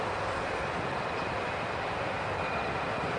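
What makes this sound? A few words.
jet engine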